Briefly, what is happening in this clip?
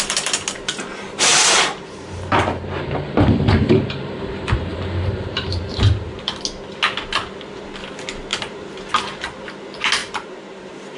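Hands working on an RC car chassis.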